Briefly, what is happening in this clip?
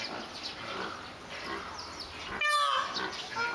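Birds calling in an aviary of white peafowl.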